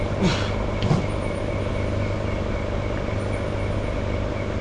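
Steady motor hum with hiss, and two brief short sounds about half a second and a second in.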